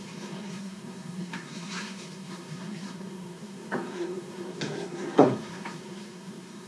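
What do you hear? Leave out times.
Kitchen clatter of cookware and cupboards being handled: a few separate sharp knocks and clinks.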